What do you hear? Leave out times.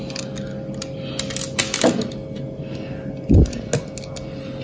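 Small clicks and taps of plastic being handled and a screwdriver working on the Phillips screws of a Dyson V7 cordless vacuum's battery pack.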